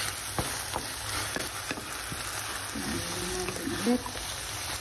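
Vegetables and mushrooms frying in a wok, with a steady sizzle and a wooden spatula knocking and scraping the pan as they are stirred. A wavering voice-like sound is heard around three to four seconds in.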